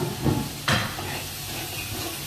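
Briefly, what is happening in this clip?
Chopped cabbage tipped into a hot non-stick kadai of frying vegetables and stirred with a steel ladle.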